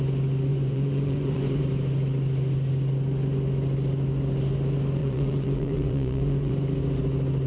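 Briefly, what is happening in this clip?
Robinson R44 Raven II helicopter in cruise flight, heard from inside the cabin: the Lycoming six-cylinder engine and rotors make a loud, steady drone with a strong low hum.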